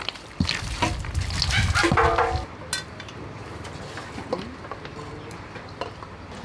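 Wooden spoon tossing a shredded vegetable salad in a stainless steel bowl: clicks and scrapes against the metal with rustling leaves for about three seconds, then quieter, with a few scattered clicks.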